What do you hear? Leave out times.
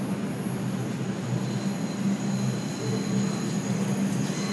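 R142 subway car running through the tunnel with its steady hum, while the steel wheels squeal against the rails.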